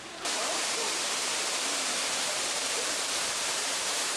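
Small waterfall pouring over rocks into a pool: a steady rush of splashing water that starts abruptly about half a second in.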